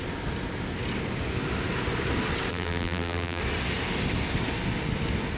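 Steady rush of wind and tyre noise from a moving vehicle travelling on a wet road.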